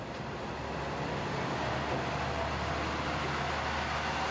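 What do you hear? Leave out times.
Noto Railway NT100 diesel railcar running along the platform.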